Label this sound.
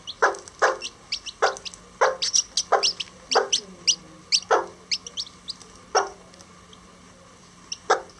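hen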